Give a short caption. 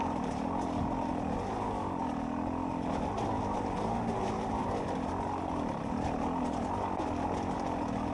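Enduro motorcycle engine running steadily, wavering a little in pitch, with a few sharp knocks.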